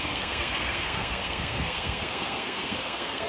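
Wind buffeting the microphone, an irregular low rumble over a steady outdoor noise bed.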